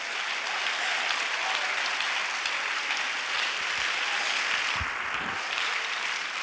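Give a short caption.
A congregation applauding in praise.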